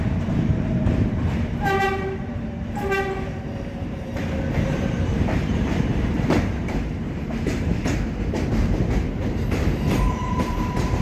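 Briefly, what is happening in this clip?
R188 subway train approaching and running past on the track, its wheels rumbling and clattering on the rails.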